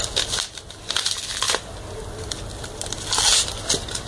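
Plastic bubble wrap crinkling and rustling as a product is pulled out of it, in a string of short crackly bursts, the biggest cluster a little after three seconds in.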